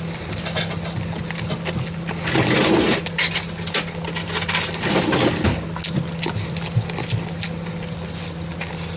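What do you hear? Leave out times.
Close-up eating sounds of a meal eaten by hand: chewing with frequent small clicks and smacks, and fingers pressing rice and picking at fish on a plate.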